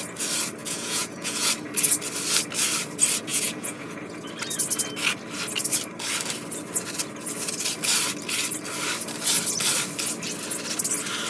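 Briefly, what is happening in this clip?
Fingers pressing, scraping and crumbling a damp, gritty mix in a tub.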